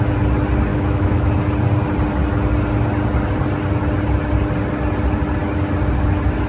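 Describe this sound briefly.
A machine running steadily: a hum of several steady tones over a low rumble.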